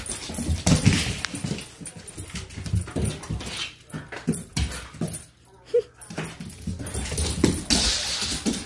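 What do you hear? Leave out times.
Moyen poodle chasing a laser dot: claws skittering and scrabbling on a hard floor in quick irregular bursts.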